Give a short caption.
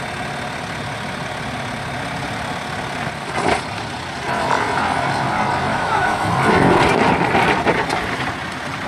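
A Land Rover Discovery crawling down a steep rocky track.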